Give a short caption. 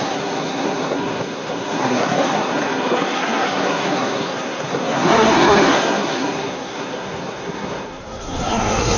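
Ocean surf washing in, with two swells of waves breaking.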